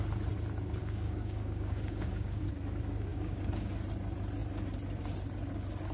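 Tractor engine running steadily with a low, even drone while towing a cart, with a few faint knocks.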